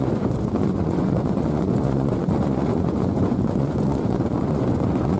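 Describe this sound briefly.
Gale-force storm wind buffeting the microphone on a car ferry's open deck, a loud steady rumble, with rough sea rushing and breaking along the ship's hull.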